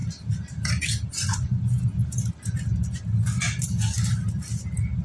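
Fingers crushing and stirring dry slate pencil powder and crumbs in a stainless steel bowl: irregular gritty scratching and crunching, with light clinks against the metal bowl, over a steady low hum.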